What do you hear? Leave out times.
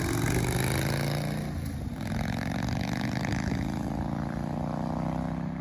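1979 Harley-Davidson Ironhead Sportster's 1000cc V-twin accelerating away on a ride.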